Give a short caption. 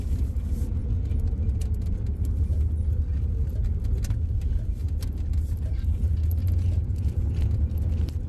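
Steady low road and engine rumble of a van driving at road speed, heard from inside the cabin, with small ticks and rattles throughout.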